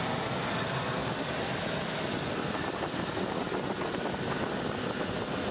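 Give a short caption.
Caterpillar 3412 twin-turbo V12 diesel engine running steadily, with a constant high whine over the engine noise.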